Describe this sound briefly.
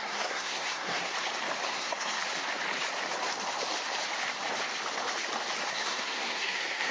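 Steady rush and splash of sea water along a sailing yacht's bow as it moves through the water.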